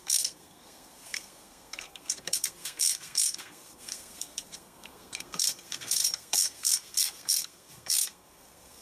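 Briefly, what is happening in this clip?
Ratcheting screwdriver clicking as it drives screws into the sealing plate of a clutch servo housing.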